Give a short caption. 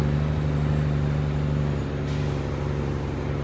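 Heavy truck's diesel engine heard from inside the cab, pulling hard under load.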